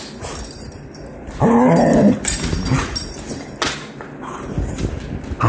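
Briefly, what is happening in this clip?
Dogs play-fighting.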